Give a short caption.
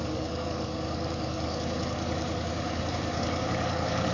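Fuso Fighter diesel truck, loaded with oil palm fruit, pulling up a dirt incline under load.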